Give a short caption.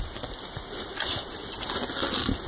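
Soft scuffling and rustling of bedding as a kitten and a pit bull play-fight on a bed, with light taps throughout.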